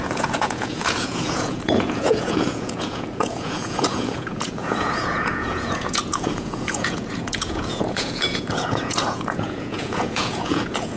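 Close-up mouth sounds of a crisp meringue being bitten and chewed: scattered small crunches and crackles, faint and irregular.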